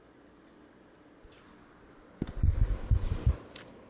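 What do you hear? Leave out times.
Computer mouse and desk clatter.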